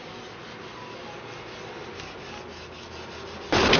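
Metal spoon rubbing over the back of dampened printmaking paper laid on an inked collagraph plate, burnishing the print by hand. Faint at first, then a sudden much louder scraping rub near the end.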